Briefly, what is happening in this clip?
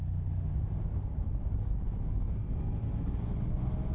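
Ducati Diavel V4's V4 engine pulling the bike along at road speed, with wind rush on the microphone.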